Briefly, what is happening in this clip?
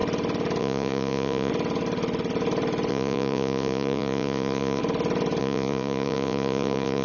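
A small engine idling steadily, its pitch and loudness unchanging.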